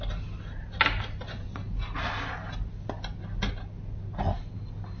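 Small metal clicks and light scraping as fingers thread a small fastening screw into the handle of a model steam engine. The clicks are scattered, a few clustered about three seconds in.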